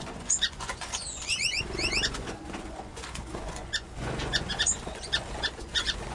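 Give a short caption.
Small aviary finches calling: scattered short, high chirps and a few falling whistled notes, with wing flutters and sharp little clicks of birds landing and moving about the wooden nest boxes.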